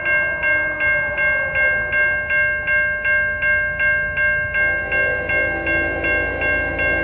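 Railroad crossing warning bell ringing in an even rhythm, about two and a half strokes a second. From about halfway through, a low rumble of an approaching train grows beneath it.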